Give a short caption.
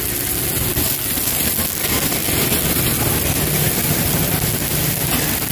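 Bánh xèo batter sizzling in hot pans, a steady hiss, with a low steady rumble underneath.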